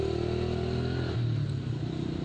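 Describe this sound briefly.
A motor vehicle engine running, its note gliding slowly in pitch.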